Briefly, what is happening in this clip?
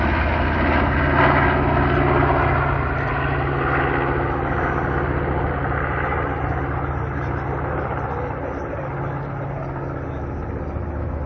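A formation of small propeller planes flying over.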